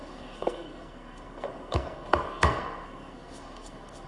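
A few light taps and knocks, the three loudest close together about two seconds in: a paper cup of paint flipped upside down and tapped down onto a stretched canvas.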